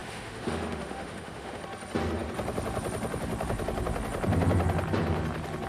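Light helicopter flying overhead, its rotor chopping rapidly over a steady engine drone. It swells loudest about four and a half seconds in.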